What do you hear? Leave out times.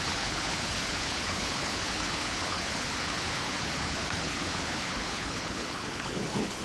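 Steady wind hiss on the microphone, outdoors, with no gusts.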